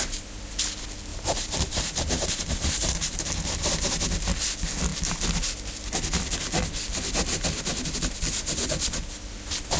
A 2/3 full plastic ballpoint pen writes in blue on a blanco A4 paper. Recorded with a Zoom H5N.
paper, ballpoint, pen, write, scribbling, writing, signature